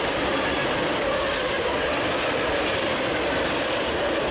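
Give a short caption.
Freight cars of a Union Pacific mixed freight train rolling past close by at about 48 mph: a steady, loud rumble of steel wheels on rail with clickety-clack, and a wavering whine over it.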